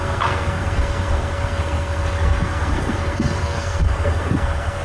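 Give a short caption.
Background noise through open microphones on a video call: a steady low rumble and a thin constant hum.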